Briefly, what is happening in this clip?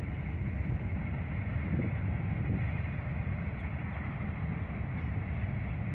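Norfolk Southern freight train rolling past: a steady rumble of wheels on rail, with a few scattered knocks.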